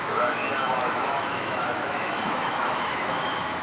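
Steady outdoor city background: road traffic noise, with faint distant voices in the first half.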